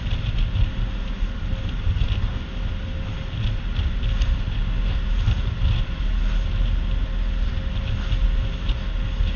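Wind buffeting the microphone aboard a motorized outrigger boat (bangka) under way, over a steady engine hum.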